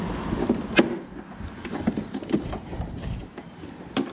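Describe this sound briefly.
Irregular knocks, taps and clicks of the pool robot's plastic parts being handled while it is taken apart or put back together, over a steady background hiss.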